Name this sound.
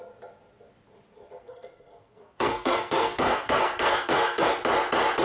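hammer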